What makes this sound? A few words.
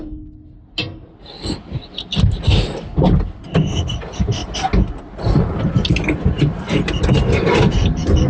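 car door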